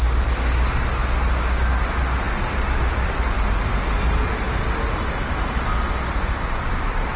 四平路, Shanghai - walking in the Street
walking in the Street, traffic sound, Binaural recording, Zoom H6+ Soundman OKM II